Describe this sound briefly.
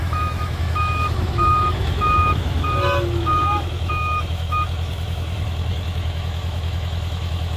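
A heavy earthmoving vehicle's reversing alarm beeps repeatedly over its loud diesel engine.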